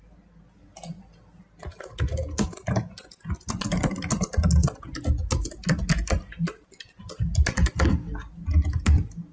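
Typing on a computer keyboard: a quick run of keystrokes that starts about two seconds in and stops shortly before the end.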